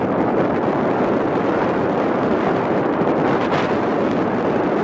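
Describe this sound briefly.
Alpine coaster sled running fast down its tubular steel track: a steady rushing rumble of the wheels on the rails, with wind buffeting the microphone.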